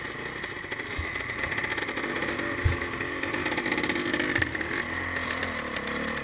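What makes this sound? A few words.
dirt bike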